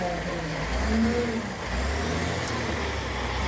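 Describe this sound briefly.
Caterpillar 966D wheel loader's diesel engine revving up and down again and again under hydraulic load as it lifts and tips its bucket.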